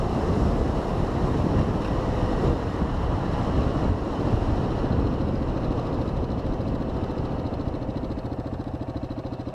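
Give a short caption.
Yamaha 250 dual-sport motorcycle's single-cylinder engine. It runs under wind rush while riding.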